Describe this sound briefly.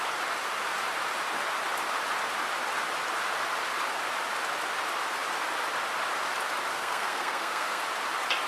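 Steady rain falling on wet concrete and ground, an even hiss with a few sharp ticks of single drops now and then.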